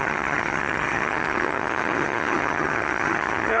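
Steady wind rush over a bicycle-mounted camera's microphone while riding, mixed with road traffic noise; it starts abruptly. A man's voice begins speaking near the end.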